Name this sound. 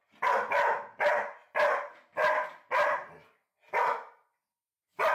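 dog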